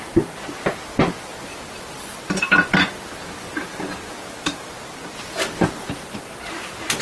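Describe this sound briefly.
Handling noises of an angle grinder's metal guard with a PVC pipe fitting as it is fitted to the grinder and its clamp tightened with a screwdriver: scattered clicks and knocks of metal and plastic.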